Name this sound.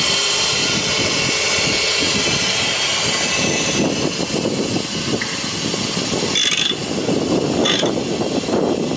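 knife grinder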